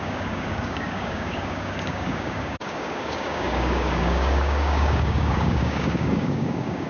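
Steady wind noise on the microphone. About two and a half seconds in it cuts abruptly to a car driving along a road, with wind buffeting and a low rumble that swells for a couple of seconds.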